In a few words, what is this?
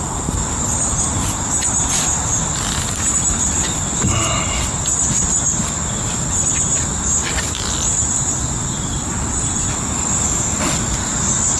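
insects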